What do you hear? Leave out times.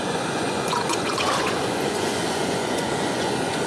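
Water pouring in a steady stream from a bottle into a cooking pot.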